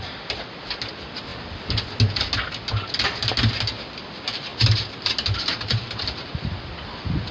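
Beagles wrestling on a wooden dog house top: irregular scrabbling and thumping of paws on the boards, busiest and loudest in the middle stretch.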